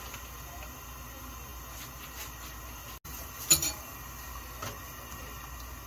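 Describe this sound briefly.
Utensils knocking against an amber glass cooking pot while the pudding base is stirred with a wooden spoon.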